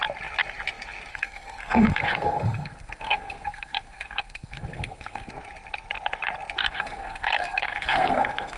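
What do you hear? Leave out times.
Water heard underwater during snorkeling: a steady muffled wash scattered with short crackling clicks.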